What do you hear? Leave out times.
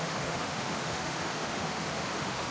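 Small woodland creek waterfall cascading over layered rock ledges, a steady loud rush of water, running high after a night of rain.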